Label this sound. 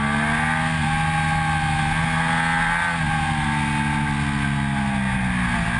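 motorcycle engine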